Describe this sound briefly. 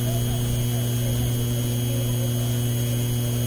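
Steady low electrical hum with fainter higher buzzing tones, unchanging throughout.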